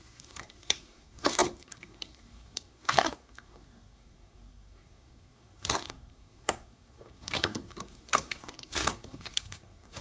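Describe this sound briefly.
Hands squishing clear slime in a glass bowl: dense wet crackling and squelching that stops abruptly.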